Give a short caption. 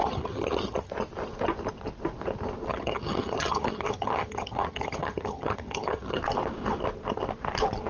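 Close-miked eating sounds: biting into a sauce-glazed grilled chicken leg and chewing it, with many irregular mouth clicks.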